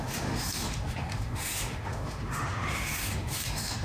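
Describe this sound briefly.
Baby monkey eating apple.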